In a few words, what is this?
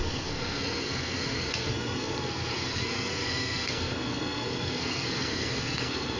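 drill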